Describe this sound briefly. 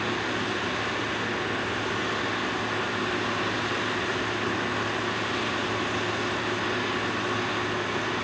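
Asphalt paving machinery running, in three cut-together takes.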